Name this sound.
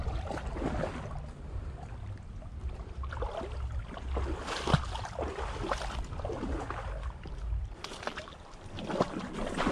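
wading water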